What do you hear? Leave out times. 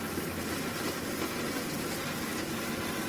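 Arjun Novo 755 tractor's diesel engine running steadily under load, driving a rear-mounted rotavator that churns through soil and stubble.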